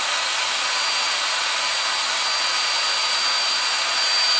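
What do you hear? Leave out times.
Electric drill drilling into wood.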